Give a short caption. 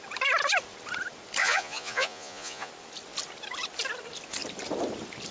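Light clicks and knocks from handling a cast net in a small boat.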